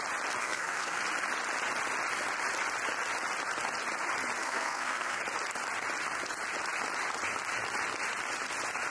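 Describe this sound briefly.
A large audience applauding steadily at the close of a string orchestra piece.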